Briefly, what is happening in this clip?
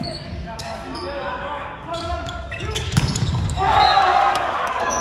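Indoor volleyball play: players' voices calling and shouting on court, with repeated thumps of the ball being hit and landing on the hardwood floor.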